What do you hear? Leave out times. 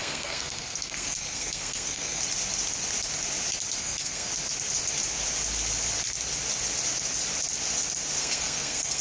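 Steady rain falling on leaves.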